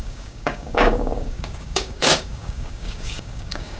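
Tailoring tools being handled on a worktable: a few separate light knocks and clicks, the sharpest about two seconds in.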